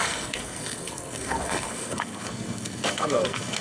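Feet splashing through shallow seawater as someone wades out onto rocks, loudest at the start, with a few small knocks. A short voice sound comes near the end.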